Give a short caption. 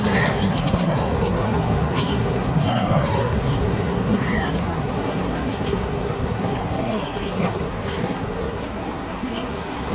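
Honeybees buzzing around an open hive, a steady dense hum.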